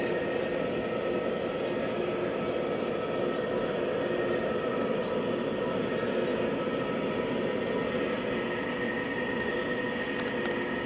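G-scale Aristo Dash 9 model diesel locomotive running with its QSI onboard sound system playing a steady diesel engine sound, over the rumble of the hopper cars' wheels on the track.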